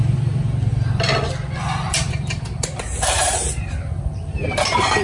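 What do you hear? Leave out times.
Aluminium pots, lids, bowls and a ladle clinking and clattering as soup is dished up.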